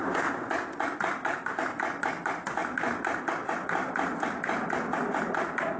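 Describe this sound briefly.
Tippmann X7 Phenom paintball marker firing.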